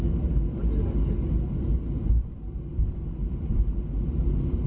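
Cabin noise of a Boeing 737-900 taxiing, heard beside the wing: a steady low rumble of the CFM56-7B engines and the rolling airframe, easing briefly about two and a half seconds in.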